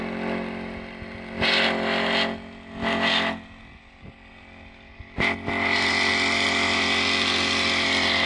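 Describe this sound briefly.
Small four-stroke engine of a Honda motorized backpack sprayer running steadily, with loud hissing bursts as it sprays.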